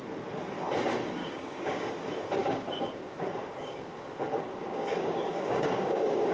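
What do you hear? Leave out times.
Sotetsu 12000 series electric train running at speed, heard from the driver's cab: a steady running noise with sharp clacks of the wheels over rail joints and points.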